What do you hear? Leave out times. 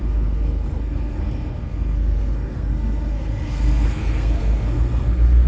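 Steady low rumble in a car's cabin, with scattered clicks and knocks.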